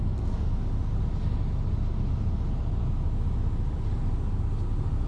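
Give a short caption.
MAN truck's diesel engine idling steadily, heard from inside the cab as an even low rumble.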